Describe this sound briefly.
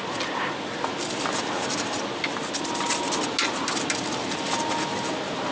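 Rubbing and wiping over a steel crosscut saw blade on a steel workbench, a steady scratchy friction sound.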